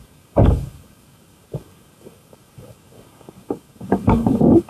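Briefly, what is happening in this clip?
Irregular knocks and thumps.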